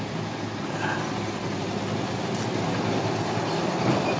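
Six-wheel dump truck running, a steady engine rumble with road and body noise.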